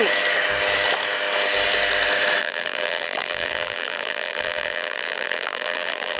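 Electric hand mixer running steadily, its beaters churning creamed butter and sugar cake batter in a glass bowl, with a steady high motor whine.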